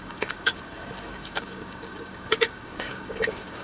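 A spatula scraping thick, freshly made soap batter out of a bowl into a plastic container: faint soft scrapes with a few light clicks and taps scattered through.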